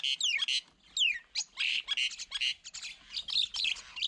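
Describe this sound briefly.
Mynas at a feeding table calling.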